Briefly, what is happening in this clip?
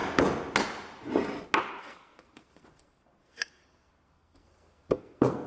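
Mallet beating on a heat exchanger shell to drive the tube bundle out: a long run of rapid, repeated blows.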